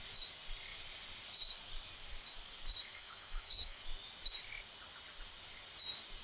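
A bird repeating short, high chirps, about eight of them at uneven intervals, over a faint steady high-pitched hiss.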